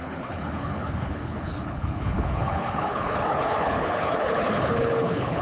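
A heavy vehicle passing close by: a steady rush of noise that grows louder to a peak about four and a half seconds in, with faint steady tones joining it about halfway through.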